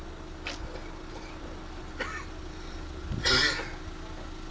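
A person clears their throat once, briefly, about three and a half seconds in, over a steady low outdoor rumble and hum.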